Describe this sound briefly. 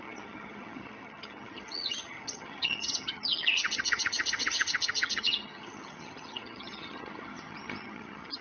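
Small songbirds singing and chirping outdoors.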